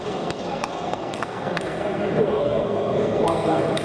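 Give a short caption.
Table tennis ball clicking off bats and the table during play, over a background of voices, with short high-pitched squeaks scattered through.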